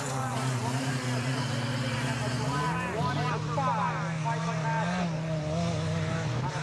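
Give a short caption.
Compact pickup race trucks' engines revving under hard acceleration, the pitch rising and falling over and over as they race around the track.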